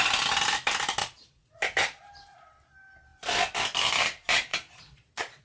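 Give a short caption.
Plastic adhesive tape pulled off the roll and wrapped around a tree's root ball in rasping rips: two long pulls and several short tears, with a thin squeal between them.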